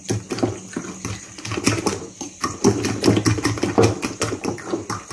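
A metal fork beating eggs in a ceramic bowl: a fast, irregular run of clinks and taps of the fork against the bowl, several a second, with a wet slap of the egg.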